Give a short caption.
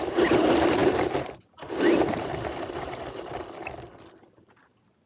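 Radio-controlled car driving over dirt and gravel, heard from a camera mounted on the car.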